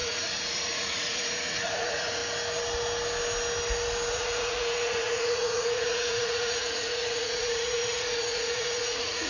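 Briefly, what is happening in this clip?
STIHL SEA 20 battery handheld vacuum running, its motor giving a steady whine at one pitch over a rush of air.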